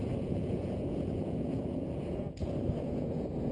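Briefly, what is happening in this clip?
Hot air balloon's propane burner firing in one long continuous blast, a loud steady roar heating the envelope for takeoff.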